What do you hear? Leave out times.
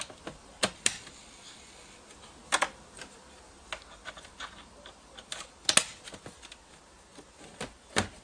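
Irregular sharp plastic clicks and taps from a car instrument cluster being reassembled by hand, with a screwdriver working at it; a few clicks are much louder than the rest.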